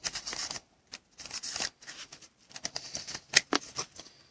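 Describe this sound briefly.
Plastic rustling, scraping and small clicks as a trading card is handled in a clear plastic sleeve and rigid toploader, in short bursts with pauses between.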